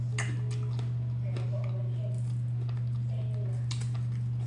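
Two light clicks and soft squishing from fingers picking food apart over a plate of rice, over a steady low hum.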